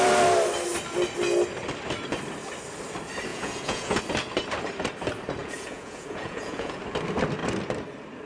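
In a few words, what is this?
steam train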